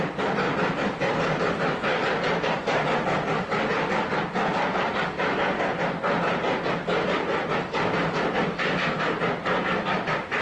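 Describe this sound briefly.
Steam locomotive 218A working along with its carriages, its exhaust chuffing in a fast, even rhythm over a steady hiss of steam.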